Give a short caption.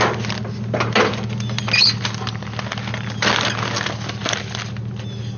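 Stiff paper bag and paper wrapping rustling and crinkling in irregular bursts as duct tape is peeled and the paper pulled away, over a steady low engine hum.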